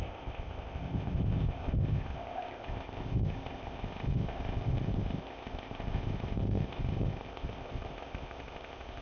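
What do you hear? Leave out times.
Engines of cars and an open safari truck idling and creeping along a tar road, heard as a loud, uneven low rumble that surges and drops.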